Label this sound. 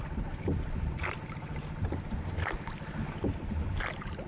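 rowboat oars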